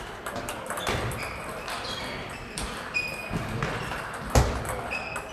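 Table tennis balls clicking off bats and tables, many quick hits from several rallies going at once, with faint voices behind. A single louder low thump about four and a half seconds in.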